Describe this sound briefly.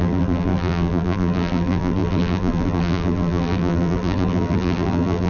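Steam train on the Furka rack railway running steadily along the track: a constant rumble with an even, rhythmic beat.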